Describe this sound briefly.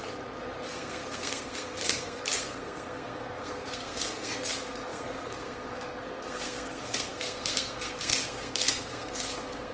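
Kitchen scissors snipping cabbage leaves, a string of short, irregular cuts, over a steady faint hum.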